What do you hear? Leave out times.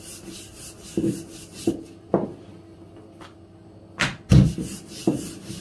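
Long, thin wooden rolling pin rolling out baklava dough on a floured wooden tabletop: hissy rubbing as the pin is rolled back and forth, broken by irregular knocks of the pin and hands against the board.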